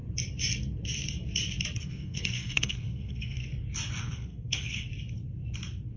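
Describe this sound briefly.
Sunflower seeds rattling and scraping in a handheld plastic seed tool as it is worked by hand.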